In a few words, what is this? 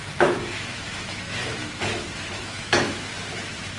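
frying pan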